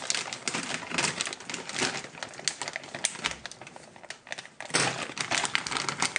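Crinkling of plastic packaging with quick clicks and taps of small kit parts being unpacked and handled, growing louder about five seconds in.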